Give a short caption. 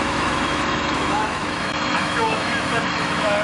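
Fire brigade pumping equipment running steadily with an engine hum, with indistinct voices in the background.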